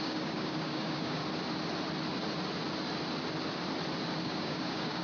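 Steady industrial noise of a galvanizing shop floor: an even, continuous hiss with a faint steady hum underneath.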